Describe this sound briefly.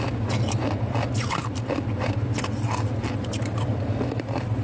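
Ice cubes clinking, rattling and scraping against each other as a hand stirs and grabs them in an ice bin, many small knocks over a steady low machine hum.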